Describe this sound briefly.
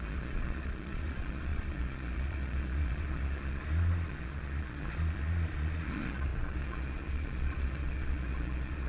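Honda TRX450R sport quad's single-cylinder four-stroke engine running under way on a dirt trail, its note rising and falling with the throttle.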